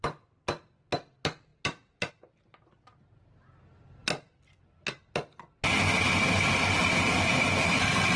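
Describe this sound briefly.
Hammer blows on a wide steel blade splitting a block of hardwood.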